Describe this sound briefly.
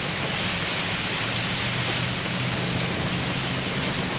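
Steady rain falling, with low rumbles of distant thunder coming and going underneath.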